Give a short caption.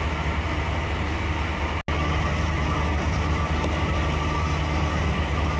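A train's diesel engine running steadily, a low drone with a faint higher whine.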